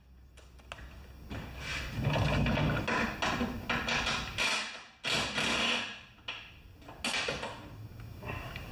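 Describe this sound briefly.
Cordless drill with a socket running in several short bursts, backing out a bolt from a snowblower's transmission housing, with metal clicking and rattling.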